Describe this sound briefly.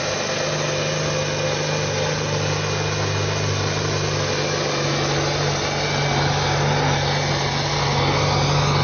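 Diesel tractor engine run hard under full load pulling a weight-transfer sled.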